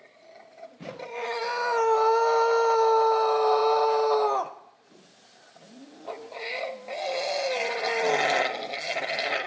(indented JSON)
{
  "title": "Unearthly Sounds from a Workplace, Houston, Texas - Distressed!",
  "date": "2012-11-29 08:04:00",
  "description": "My wife recorded this on an Iphone 4s while working at her vet clinic. The sounds are that of an English Bulldog immediately after waking from a surgery performed to at least partially relieve a condition common to these dogs that constricts their airways. He was scared, on morphine and just had a breathing tube removed from his throat. The surgery was a success, although he will likely sound freakishly awful at all times for his entire life, as most bulldogs do.",
  "latitude": "29.72",
  "longitude": "-95.49",
  "altitude": "22",
  "timezone": "America/Chicago"
}